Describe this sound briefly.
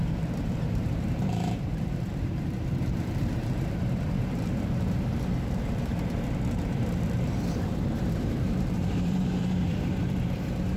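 1975 Dodge Bighorn tandem tractor's diesel engine running under way, heard from inside the cab: a steady pitched drone.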